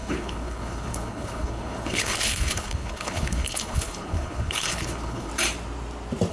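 Small clear plastic bag of screws and a battery crinkling and crackling as it is handled in the hand, with a sharper crackle about five and a half seconds in.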